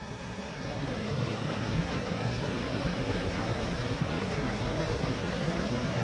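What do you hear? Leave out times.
Small mountain stream cascading over rocks.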